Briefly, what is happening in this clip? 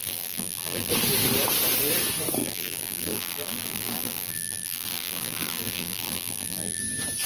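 Fabric car cover rustling and scraping as it is pulled and dragged off a car.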